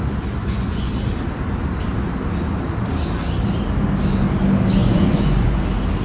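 Trading cards being handled and sorted: short crisp clicks and rustles of card stock as cards are shuffled and set down, over a steady low rumble.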